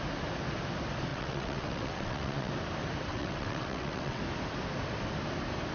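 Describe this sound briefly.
Large waterfall: falling water making a steady, unbroken rush with no pauses or changes.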